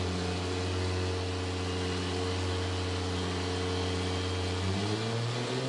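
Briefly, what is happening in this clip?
Toyota Supra's turbocharged 2JZ inline-six with a 74mm BorgWarner turbo, run on a chassis dyno. It starts with a lumpy, loping idle, gives a short blip, and holds a steady low-rpm note.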